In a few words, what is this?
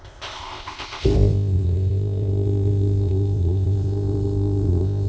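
car engine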